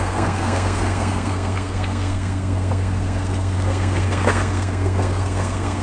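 Ocean waves washing and breaking against jetty boulders, with wind buffeting the microphone and a steady low hum underneath.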